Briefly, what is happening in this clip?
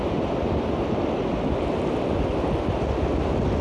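Small sea waves washing on the shore, with wind rumbling on the microphone; a steady wash with no distinct strikes.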